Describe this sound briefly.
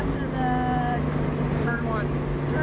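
1971 Pontiac Firebird's engine running at steady track speed, heard from inside the car. Its pitch holds through most of the lap.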